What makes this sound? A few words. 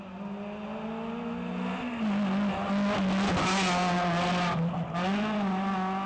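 rally car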